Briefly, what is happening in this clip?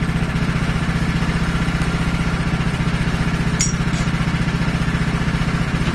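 Woodland Mills portable bandsaw mill's gas engine running steadily at idle, not cutting.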